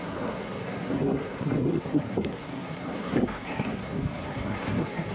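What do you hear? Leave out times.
Busy city street ambience: traffic running steadily.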